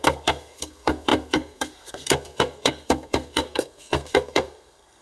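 A rapid run of sharp knocks, about four or five a second, on brickwork that stops a little over four and a half seconds in. It is the tapping used to seat and level freshly laid bricks against a straight wooden strip.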